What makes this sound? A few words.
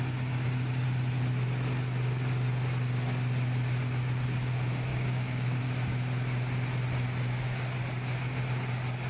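vehicle engine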